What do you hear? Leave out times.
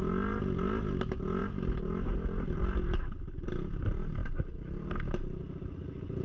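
ATV engine running.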